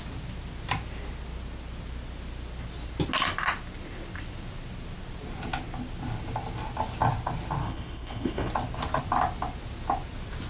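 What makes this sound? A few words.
drill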